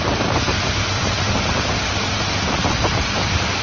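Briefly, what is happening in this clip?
Pontoon boat's outboard motor running at cruising speed with a steady low hum, under rushing wind that buffets the microphone in irregular gusts, with the churning wake behind the boat.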